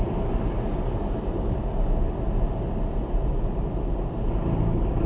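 Steady road noise of a Toyota Auris at motorway speed, heard from inside the cabin: an even rumble of tyres and engine.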